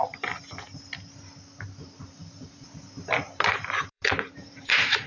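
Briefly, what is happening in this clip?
Kitchen knife cutting through boiled beetroot on a cutting board: irregular sharp clicks and taps of the blade meeting the board, some in quick runs and some spaced out, over a faint steady hum.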